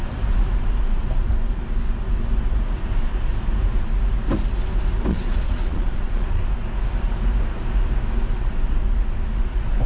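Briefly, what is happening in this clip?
Steady low rumble of road and engine noise inside a moving car's cabin at expressway speed, with a few short bursts of higher hiss.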